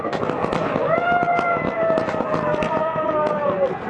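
A rapid, irregular string of firecrackers cracking during a football team's victory celebration, with a long held note, slightly falling in pitch, over it from about a second in until near the end.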